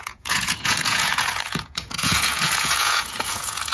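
Hands rummaging through a plastic tub of buttons, the buttons clicking and clattering against each other in a dense run of small clicks, with a brief pause about halfway through.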